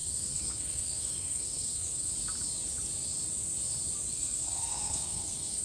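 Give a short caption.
Cicadas shrilling in a steady, high chorus.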